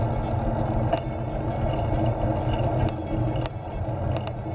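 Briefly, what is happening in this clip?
Recumbent trike rolling along a paved trail: steady tyre and road rumble with wind on the microphone and scattered small clicks and rattles.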